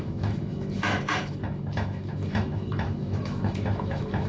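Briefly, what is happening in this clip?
A small whisk stirring thick custard in a metal pot, clicking and scraping against the pot's sides and bottom.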